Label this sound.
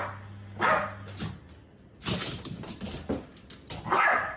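dog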